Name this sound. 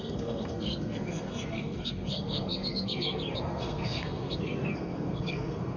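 birds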